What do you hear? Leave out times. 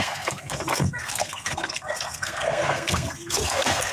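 Water splashing and trickling unevenly around a small fishing boat.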